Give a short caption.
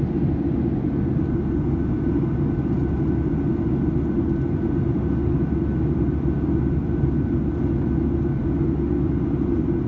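Steady cabin drone inside a Boeing 737-800 in flight: an even low rumble with a faint steady high tone above it, unchanging throughout.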